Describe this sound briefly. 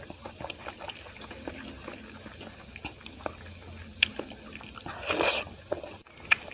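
A person eating close to the microphone, chewing a mouthful of rice and poori with wet lip-smacking clicks.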